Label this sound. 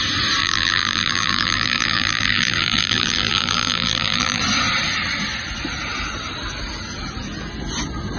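model locomotive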